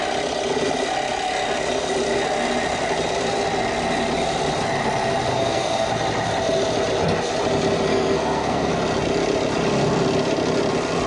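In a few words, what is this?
reciprocating saw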